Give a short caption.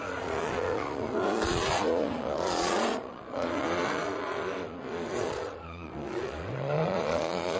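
Muscle car spinning donuts, its engine revving up and falling back again and again while the rear tyres spin and squeal.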